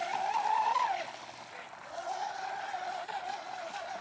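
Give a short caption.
Radio-controlled catamaran speedboat's motor.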